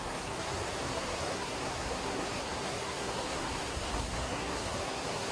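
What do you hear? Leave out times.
A muddy river in flood rushing past at high speed, a steady loud rush of fast water carrying debris.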